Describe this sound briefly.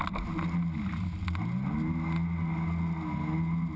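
Sea-Doo personal watercraft running at speed over chop.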